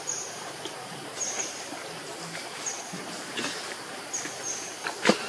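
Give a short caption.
Outdoor forest ambience.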